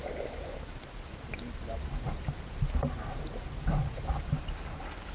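Muffled underwater sound heard through a submerged GoPro's housing: a steady low rumble with a few faint knocks, the clearest about three and four seconds in.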